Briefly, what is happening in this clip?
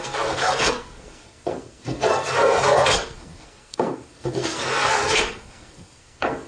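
Hand plane strokes along a board's edge.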